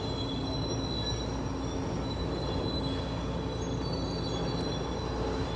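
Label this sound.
wind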